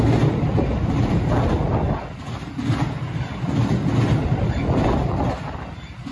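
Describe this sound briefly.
Passenger train crossing a steel truss bridge overhead.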